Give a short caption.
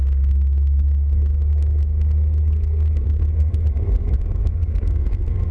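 Steady low engine and road drone heard from inside a moving vehicle's cab as it drives along a wet road.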